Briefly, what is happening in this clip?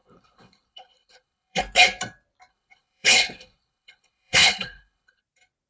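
Hand cutting and scraping at a speaker's plastic terminal connector to cut it free.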